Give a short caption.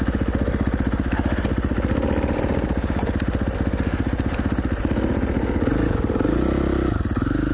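Single-cylinder dirt bike engine running steadily under way.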